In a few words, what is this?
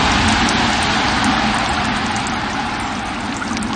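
running water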